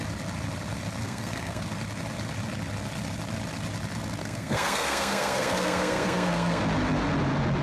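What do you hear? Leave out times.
Four nitro-burning drag racing cars at the starting line, their engines running with a loud, steady rumble.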